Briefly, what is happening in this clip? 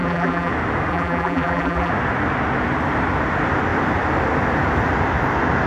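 Steady roar of distant city highway traffic, an even wash of noise with no single passing vehicle standing out.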